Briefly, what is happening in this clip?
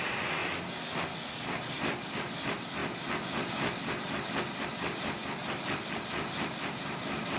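Turbocharged Perkins diesel engine of a 150 kVA generator set running just after a cold start.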